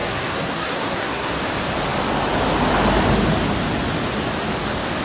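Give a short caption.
Steady rush of a river.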